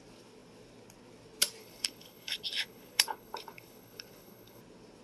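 Small pull-tab tin of tuna salad being opened: several sharp metallic clicks and snaps with a short scrape in the middle as the lid is pried up and peeled off.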